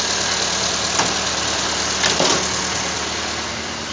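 1929 Ford Model A's four-cylinder flathead engine idling steadily, with two sharp clicks about a second and about two and a half seconds in.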